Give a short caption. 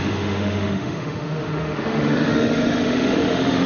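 Truck engine heard from inside the cab, driving and going through gears. The revs climb and drop back several times, and each pull carries a high whistle that rises and falls away.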